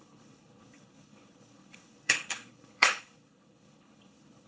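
Two sharp clicks a little under a second apart, the second louder and ringing briefly.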